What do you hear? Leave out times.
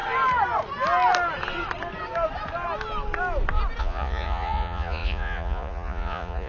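Several voices overlapping at field level: players and spectators calling out and chatting, with no one voice carrying on for long.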